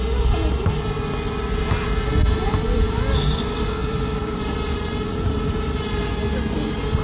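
Quadcopter drone's propellers giving a steady buzzing whine over a low wind rumble, with two short knocks, about a half and two seconds in.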